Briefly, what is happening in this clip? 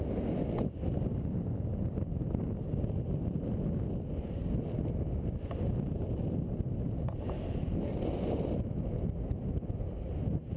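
Airflow buffeting the microphone of a camera worn by a paraglider pilot in flight: a loud, steady low rush of wind.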